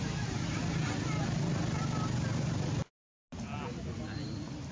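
Steady low rumble with short high chirps and squeaks scattered over it; the sound drops out completely for about half a second a little before the end.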